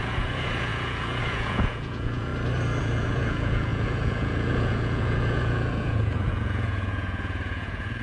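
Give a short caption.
2019 Suzuki KingQuad 750 ATV's single-cylinder engine running steadily under way on a dirt trail, with a few short sharp knocks over the rough ground.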